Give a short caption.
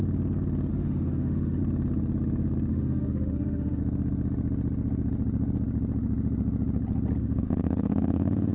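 Triumph Scrambler 1200 XC's 1200 cc parallel-twin engine running under way, its note rising and falling with the throttle.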